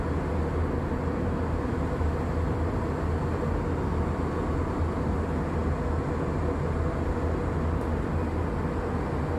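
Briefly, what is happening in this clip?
Steady, loud cabin noise inside an Airbus A321-211 jet airliner in flight, a constant low hum from its CFM56 engines and the airflow past the fuselage.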